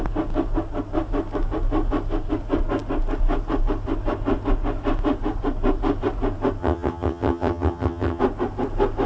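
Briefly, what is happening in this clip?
'Crab' 2-6-0 steam locomotive working a goods train on a rising gradient.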